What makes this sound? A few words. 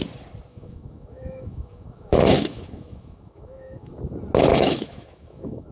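gunfire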